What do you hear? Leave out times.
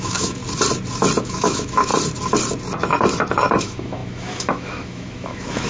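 Stone roller grinding dry-roasted whole fennel, coriander and cumin seeds on a stone grinding slab (shil-nora), a gritty rasping scrape with each stroke.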